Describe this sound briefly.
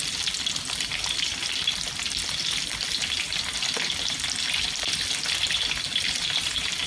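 Chicken pieces deep-frying in hot oil in an aluminium wok: a steady, dense sizzle with constant fine crackling of popping oil.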